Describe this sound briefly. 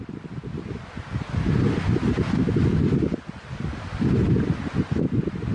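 Gusty wind on the microphone: a low rumble that keeps swelling and dipping.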